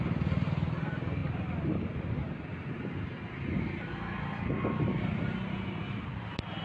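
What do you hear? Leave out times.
Indistinct voices of a crowd over the noise of trucks.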